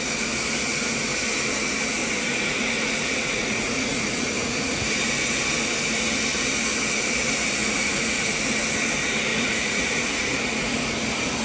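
Hoover PowerScrub XL carpet cleaner running, its suction motor pulling water up through the hose and upholstery hand tool on a wet couch cushion: a steady, even hiss.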